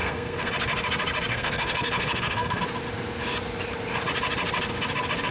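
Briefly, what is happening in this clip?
Checkering tool cutting into a wooden 1911 pistol grip panel, deepening the checkering lines, in runs of quick scratchy strokes with short pauses between. A faint steady hum lies underneath.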